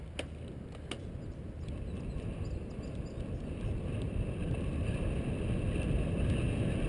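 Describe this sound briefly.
Wind rushing over the microphone and road noise of a bicycle rolling along a paved trail, a low fluctuating rumble that grows louder over the clip.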